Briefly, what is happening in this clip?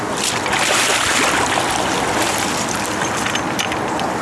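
Hooked carp thrashing at the surface as it is drawn into a landing net.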